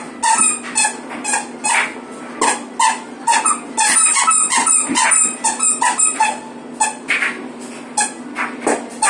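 A squeaky plush platypus toy squeaking again and again as a Siberian husky chews on it: short, irregular squeaks, with a fast flurry about four seconds in.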